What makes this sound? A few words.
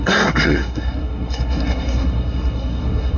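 cough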